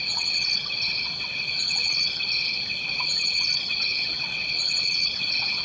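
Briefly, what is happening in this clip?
Chorus of insects trilling at a steady high pitch.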